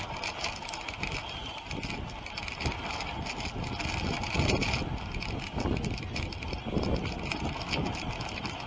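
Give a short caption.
Dog sled running over a packed snow trail: runners scraping and hissing on the snow, the frame knocking and rattling over bumps, with wind on the microphone.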